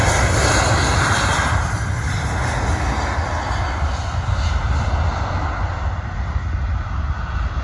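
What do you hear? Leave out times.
Jet engines of a Boeing 737-800 running loud at high power as it speeds along a wet runway, with a heavy low rumble.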